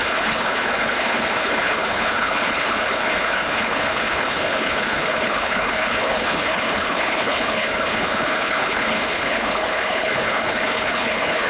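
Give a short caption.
CNC automatic lathe running as it machines screws, a loud, steady mechanical noise with several held tones.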